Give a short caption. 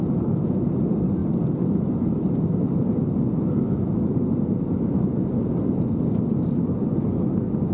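Steady low cabin roar inside an Airbus A320neo on approach: engine and airflow noise heard from a window seat over the wing.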